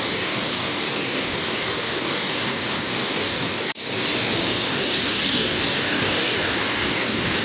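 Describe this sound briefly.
Water pouring over a dam spillway and churning into the pool below: a steady rushing noise.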